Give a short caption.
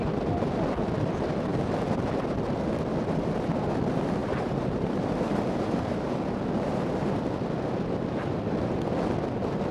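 Strong wind blowing hard and steadily, buffeting the microphone.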